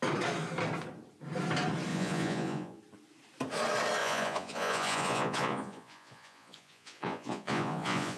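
Metal roasting pans of whole chickens scraping and sliding along oven racks as they are pushed into the oven, in four separate bursts.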